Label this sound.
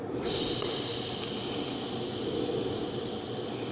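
welding arc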